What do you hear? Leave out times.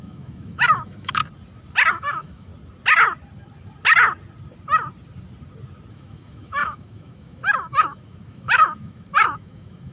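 Grey francolin calling: a series of short, sharp notes that starts sparse and quickens into a rapid run.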